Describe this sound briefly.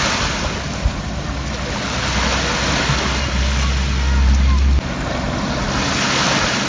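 Small sea waves breaking and washing up over a pebble shore.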